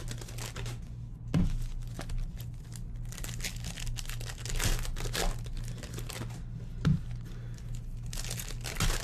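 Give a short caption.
Foil trading-card packs of 2013 Innovation basketball being torn open and crinkled by hand, with the cards inside handled, in repeated rustling bursts.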